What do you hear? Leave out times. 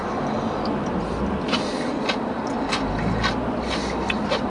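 A man chewing a mouthful of carrot slaw inside a car, with many small scattered mouth clicks over a steady background hum.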